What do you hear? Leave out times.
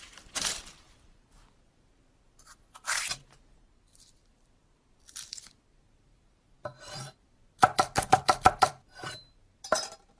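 Food-preparation handling noises.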